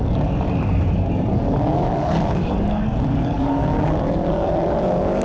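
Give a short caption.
A VW Beetle drag car runs loud down the strip on a full-throttle run.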